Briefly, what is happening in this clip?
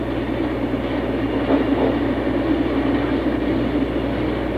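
HO scale model freight cars rolling past on the track with a steady rumble of wheels on the rails, and a few faint clicks as they pass over rail joints.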